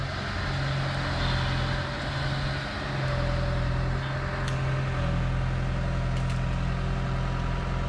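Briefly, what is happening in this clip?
Sumitomo S265F2 long-reach excavator's diesel engine running steadily under working load as the boom swings and the bucket is set down.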